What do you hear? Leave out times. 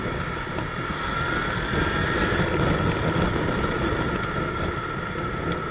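Motorcycle engine running while riding slowly through traffic, with wind noise on the microphone and a steady high whine over it; the level swells and eases a little with the throttle.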